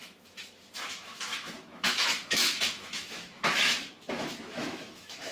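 A Labrador moving a small wooden bookshelf across a tiled floor: a few scraping bursts of wood dragged on tile, the loudest about two and four seconds in.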